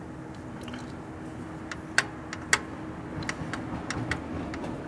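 Small sharp clicks from the throttle lever and linkage of a Linkert carburetor being worked by hand, two louder ones about half a second apart a little past two seconds in. A steady faint hum runs underneath.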